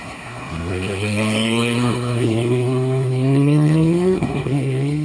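Mitsubishi Lancer Evolution rally car accelerating hard out of a gravel corner and away, its engine note climbing steadily in pitch, dropping at a gear change about four and a half seconds in, then climbing again.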